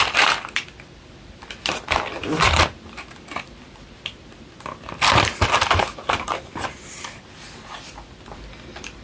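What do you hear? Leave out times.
A cardboard biscuit box being handled and turned over in the hands: irregular bursts of rustling, scraping and tapping against the card, with short pauses between them.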